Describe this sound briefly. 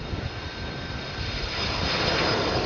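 Boeing 767-300 airliner passing low on final approach.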